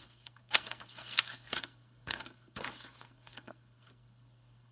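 Paper instruction leaflet being unfolded and handled: scattered crinkles and rustles that die away after about three and a half seconds.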